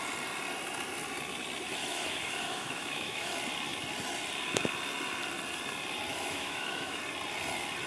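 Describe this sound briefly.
Steady hum of a small camera drone's propellers in flight, several tones held together.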